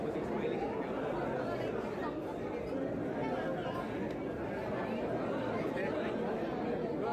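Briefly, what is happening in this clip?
Crowd chatter: many people talking at once, a steady babble of overlapping voices with no single speaker standing out.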